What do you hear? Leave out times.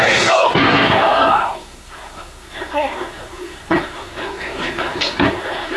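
Wrestlers' bodies hitting the ring mat.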